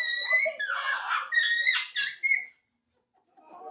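A woman's high-pitched squealing and laughter: a long shrill cry, a breathy burst, then shorter squeals that stop a little under three seconds in.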